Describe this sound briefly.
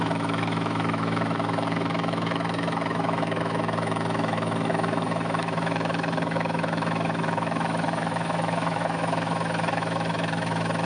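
Agusta-Bell 212 helicopter hovering close by, its two-bladed main rotor and twin turboshaft engines running steadily and loudly.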